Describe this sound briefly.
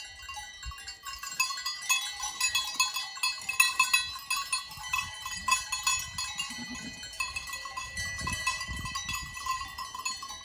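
Alpine livestock bells on grazing animals clanking and jingling continuously, several bells ringing at once. A few low rumbles come in between.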